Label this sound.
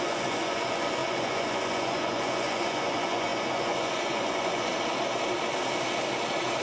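gas torch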